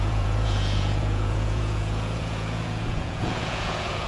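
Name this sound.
excavator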